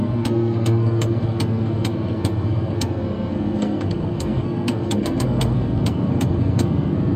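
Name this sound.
crane engine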